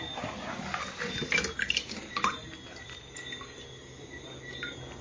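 Water splashing and dripping as raw peanuts are rinsed in a plastic blender jar and scooped out by hand. A cluster of small splashes and drips comes about one and a half to two and a half seconds in, then only faint drips.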